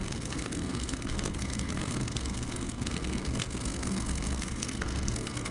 Bike Chain Peddling
A close up recording of my bike chain pedalling while the bike was stationary.